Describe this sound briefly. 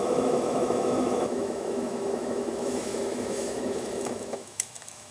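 Electric pottery wheel humming steadily as it spins, with the wet squish and scrape of clay being worked by hand.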